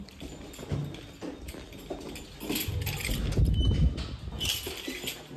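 Handheld phone microphone rubbing and knocking against clothing while it is carried at a walk, with footsteps. The loudest knock comes a little past halfway, followed by a short high squeak.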